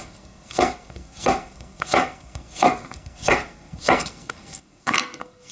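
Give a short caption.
Chef's knife chopping vegetables on a wooden cutting board, each stroke a sharp knock of blade on board. A quick run of slices through a shallot comes first.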